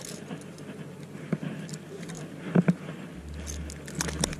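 Handling noise as a just-landed fish and its lure are gripped by hand: scattered clicks and light scrapes, with two louder knocks a little before three seconds in. A low rumble comes in about two-thirds of the way through.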